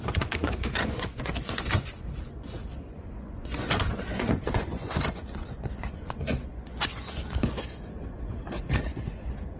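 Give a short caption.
Paper rustling and crackling as a folded instruction sheet is unfolded and handled, in spells of crisp crackles with short pauses between them.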